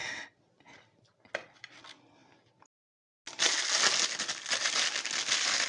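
A short crackle and a couple of small clicks, then steady crinkling of a plastic piping bag full of pastry cream being handled.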